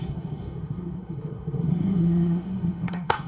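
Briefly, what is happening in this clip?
A small engine running steadily in the background.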